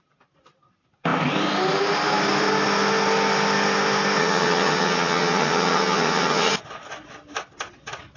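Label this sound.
power tool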